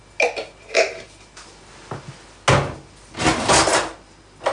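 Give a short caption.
Kitchen handling sounds: a few light taps.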